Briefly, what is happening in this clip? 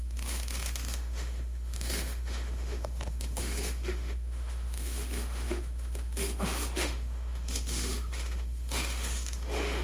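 Utility-knife blade slicing through grasscloth wallpaper into an inside corner, in a series of short, irregular cutting strokes, over a steady low hum.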